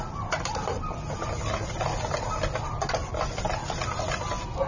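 Wire whisk beating a runny batter in a stainless-steel bowl, its wires clicking irregularly against the metal.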